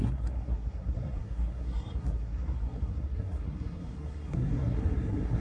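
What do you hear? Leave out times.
Steady low road and engine rumble of a car driving in city traffic, heard from inside the cabin.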